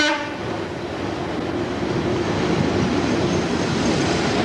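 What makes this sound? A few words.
train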